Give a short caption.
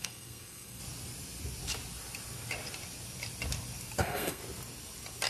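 Hand-turned HeliCoil insertion tool winding an M6 thread insert into a tapped hole, giving small irregular clicks and ticks.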